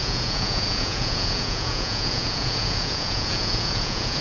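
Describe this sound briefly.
Steady chorus of insects such as crickets, a continuous high-pitched trill over a constant hiss.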